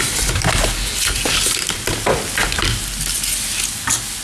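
Sheets of paper rustling and being shuffled close to a podium microphone, in short scattered bursts with a few low bumps.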